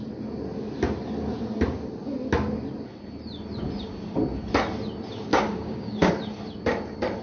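Grass broom sweeping a glazed tile floor, with about eight sharp knocks at irregular intervals, the loudest between four and a half and six and a half seconds in.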